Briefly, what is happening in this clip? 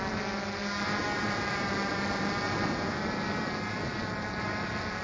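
Small multirotor drone's electric motors and propellers running steadily in a hover, a loud whine whose pitch keeps drifting up and down slightly as the motors adjust speed.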